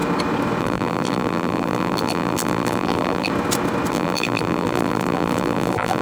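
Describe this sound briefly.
Metal spoon clicking and scraping as pizza sauce is spread from a glass jar onto English muffin halves, scattered small ticks over a steady low hum.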